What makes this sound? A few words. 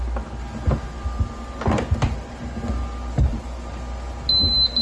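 electric grill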